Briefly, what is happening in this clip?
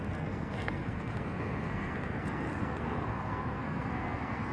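Steady city street traffic noise.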